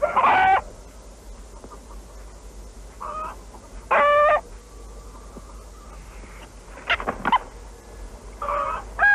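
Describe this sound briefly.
Domestic chickens calling.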